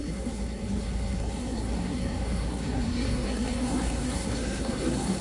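Jet airliner engine noise: a steady low rumble with a thin high whine above it, growing slightly louder.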